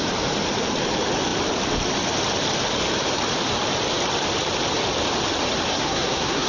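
Small waterfall pouring into a rocky pool: a steady rush of falling water that cuts off suddenly near the end.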